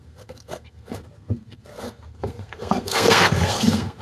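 Comic books being handled: a few faint taps and paper rustles, then, about three seconds in, a louder rustling slide of paper as a comic is drawn off the stack.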